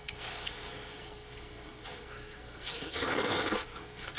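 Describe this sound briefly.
Instant curry ramen noodles being slurped up from chopsticks, with soft chewing and small clicks in between.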